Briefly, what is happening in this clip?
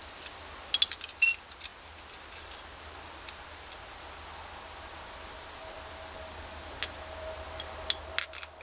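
Scattered light metallic clicks and clinks of small pump parts being handled and set down on a workbench, over a steady background hiss.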